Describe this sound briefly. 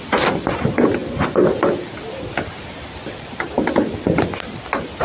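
A cat eating off the lid of a wooden box.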